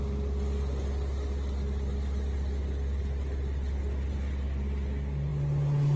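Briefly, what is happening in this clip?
Outboard motor of a small fishing boat running hard under way, a loud steady drone.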